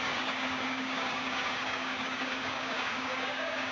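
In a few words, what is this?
machine hum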